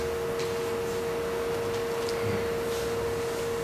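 A steady tone held at one unchanging mid pitch, over faint room noise.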